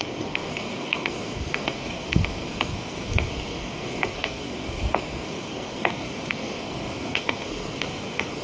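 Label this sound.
woodpecker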